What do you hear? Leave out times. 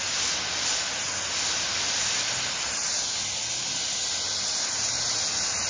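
Water spraying from a nozzle as a fine mist over young pomelo plants: a steady, high hiss.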